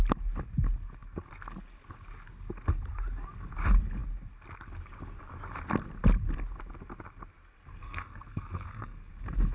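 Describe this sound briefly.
River water splashing and slapping against the nose of a stand-up paddleboard, with paddle strokes in the water.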